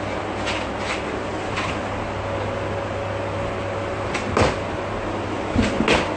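Sharp clicks and light knocks as a person's weight comes onto and off a 30 mm virgin-paper honeycomb pallet board on a wooden floor. A few faint ticks come first, then one loud crack a little past the middle and a quick cluster of clicks near the end as the feet step off. A faint steady hum runs underneath.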